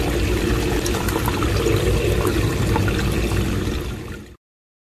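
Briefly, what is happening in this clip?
Water trickling steadily into a yard catch basin through its drain grate.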